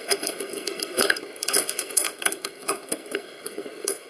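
Small, irregular clicks and taps of the accelerometer's metal cover and housing parts being handled and turned by hand, with about a dozen sharper ticks scattered through.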